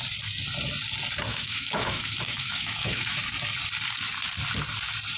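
Carrots, potatoes, pearl onions and garlic sizzling as they sauté in oil in a frying pan, stirred with a silicone spatula, with a few soft scrapes against the pan.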